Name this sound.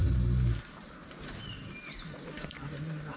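elephant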